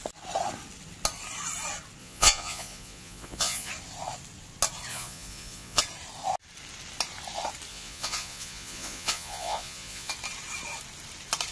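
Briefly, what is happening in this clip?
A metal spatula scrapes and knocks against a metal kadai while parboiled rice and spices are stir-fried in oil.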